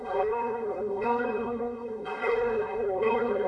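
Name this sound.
church bell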